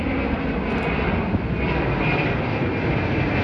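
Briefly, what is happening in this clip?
Airbus A300-600F freighter's twin turbofan engines at takeoff power on climb-out.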